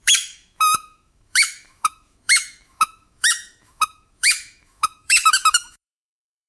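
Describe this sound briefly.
Squeaky rubber dog toy squeezed over and over: quick runs of short, high squeaks with brief pauses between the runs.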